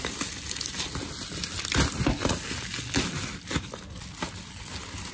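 Plastic bubble-wrap packaging crinkling and rustling as it is opened and pulled back from CD cases, with three sharper crackles in the middle.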